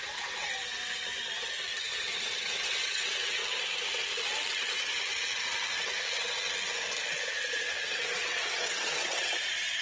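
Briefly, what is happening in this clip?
Battery-powered TrackMaster Thomas toy engine running along plastic track.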